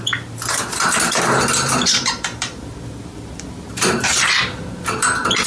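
Pet budgerigars playing on a metal wire cage top, with scratchy clicks and short chirps in three spells: about a second in, about four seconds in, and near the end.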